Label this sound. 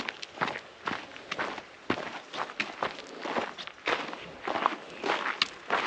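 footsteps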